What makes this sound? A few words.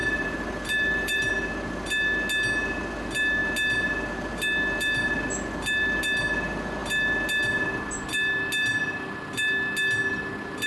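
crossing bell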